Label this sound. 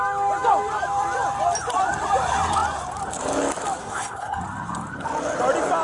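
siren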